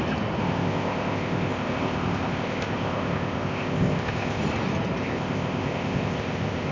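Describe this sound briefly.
Steady cab noise of an HGV container lorry cruising on a motorway: a constant low drone of engine and tyre and road noise.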